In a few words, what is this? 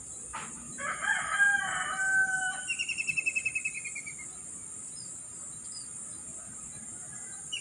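rooster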